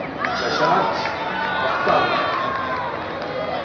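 Several distant voices calling and shouting over one another on a cricket field, high and gliding in pitch, strongest in the first three seconds.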